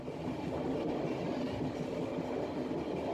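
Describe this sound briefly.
Matarmaja passenger train heard from its rear car, running on the rails while picking up speed: a steady rumble and clickety-clack of the wheels.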